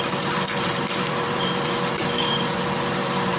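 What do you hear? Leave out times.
Curling iron and hair being handled while curling: scattered sharp clicks and small taps at irregular intervals, a few louder than the rest, over a faint steady hum.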